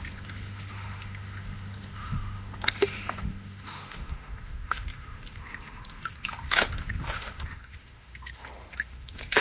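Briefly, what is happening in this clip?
Water sloshing and splashing around a large wels catfish held in shallow river water by a wading angler.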